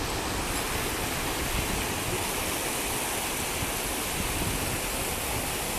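A fast mountain river rushing steadily over a boulder bed.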